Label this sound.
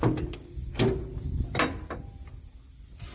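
metal clank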